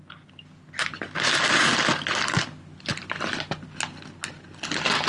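A freshly popped microwave popcorn bag being handled and pulled open: paper crinkling in bursts that start about a second in, loudest around two seconds, and come again near the end.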